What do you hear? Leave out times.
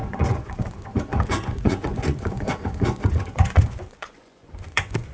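Screwdriver work and handling of a microwave magnetron's metal and plastic parts.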